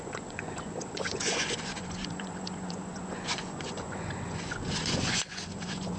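Hydrogen bubbling and fizzing hard, a fast crackle of small pops, from aluminum dissolving in a lye solution and gas bubbling out of a tube into a cup of water. A steady low hum runs under most of it, and the level drops suddenly about five and a half seconds in.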